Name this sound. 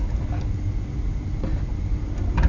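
CD mechanism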